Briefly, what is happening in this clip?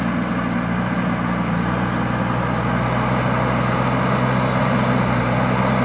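JCB 3DX Super backhoe loader's diesel engine running steadily and loudly.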